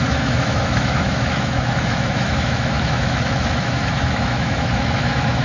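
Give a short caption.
Case IH 2388 combine running steadily at working speed.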